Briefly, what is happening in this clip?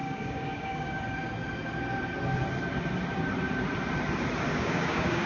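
Sydney Trains C set double-deck electric train moving along the platform.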